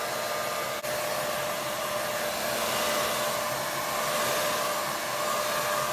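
Hand-held electric dryer blowing air over a wet watercolour wash to dry it. It starts up with a short rising whine, runs as a steady whine over a rush of air, then winds down with a falling whine near the end as it is switched off.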